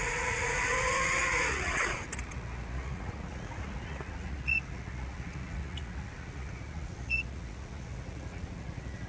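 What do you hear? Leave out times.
Small FPV racing quadcopter's brushless motors and propellers whining.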